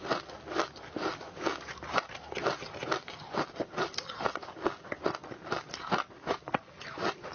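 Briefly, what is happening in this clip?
Biting and chewing powdery ice chunks dusted with matcha powder, close-miked.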